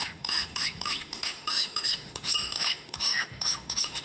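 Ceramic bowls clinking and scraping in quick, repeated clicks as mayonnaise is emptied from a small bowl into a large ceramic mixing bowl.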